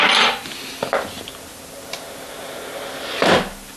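Small knife slitting the seals of a cardboard phone box: a short scraping cut about a quarter second in, a small click about a second in, then a louder scrape near the end as the box is opened.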